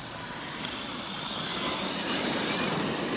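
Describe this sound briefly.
Arrma Kraton 8S RC truck driving over grass and dirt: its electric motor whines in short rising glides under the tyre noise.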